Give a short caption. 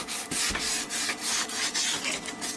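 Sandpaper rubbed back and forth by hand over a red epoxy inlay set in wood, sanding the cured epoxy flush with the wood surface.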